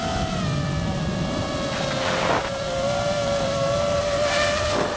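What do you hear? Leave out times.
A 6S FPV quadcopter's brushless motors and propellers whining, heard close up from the camera on the drone. The pitch swings sharply up and down with quick throttle punches and flips.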